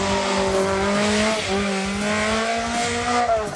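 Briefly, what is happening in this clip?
Competition car's engine revving hard under acceleration.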